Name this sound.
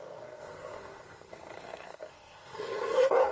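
wolf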